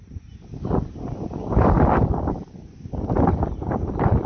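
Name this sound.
wind noise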